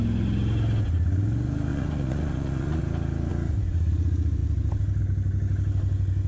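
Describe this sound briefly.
ATV engine running under load, its pitch repeatedly rising and falling as the throttle is opened and eased off over rough ground.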